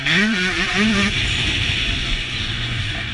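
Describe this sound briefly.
Motocross bike engine, heard from the rider's own on-bike camera, revving up and down over and over as the throttle opens and closes through the corners and straights, with wind and track noise underneath.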